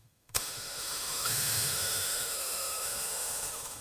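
DeWalt 20V cordless drill spinning a long wire probe up through a drywall ceiling. The motor starts about half a second in, runs for about three and a half seconds with its pitch rising and then dropping, and dies away near the end.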